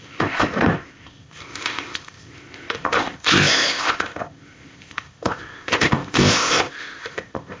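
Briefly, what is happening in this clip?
Cordless drill-driver running in several short bursts, backing out Torx body-panel bolts, mixed with clicks and knocks of plastic trim panels being handled.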